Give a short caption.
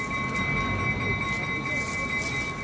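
EMD GP38-2 diesel locomotive's 16-cylinder engine running with a steady low rumble.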